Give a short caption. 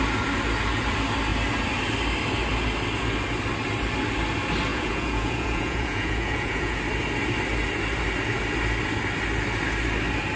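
French fries deep-frying in a large wok of hot oil, sizzling steadily, over a steady low engine-like rumble.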